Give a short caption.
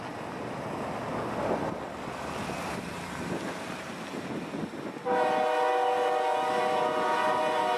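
GE C40-8 (Dash 8-40C) diesel locomotive sounding its air horn in long blasts.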